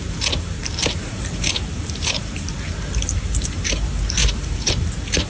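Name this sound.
cat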